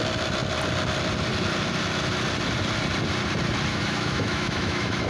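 A motorcycle riding along at road speed: its engine running under steady wind noise on the microphone. There is one short click right at the start.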